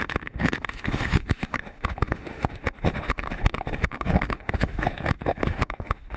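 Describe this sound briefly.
Rapid, irregular knocking and rustling from a GoPro strapped to a running dog's harness, the camera jolting and rattling with the dog's movement.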